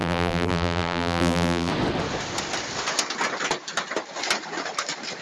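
Hailstorm: hailstones pelting down onto the ground, a dense, loud hiss with many sharp clicks of individual stones striking, the clicks standing out more clearly from about halfway through.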